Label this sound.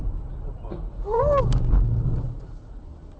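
car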